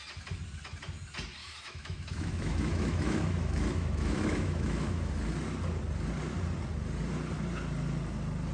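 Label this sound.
buggy engine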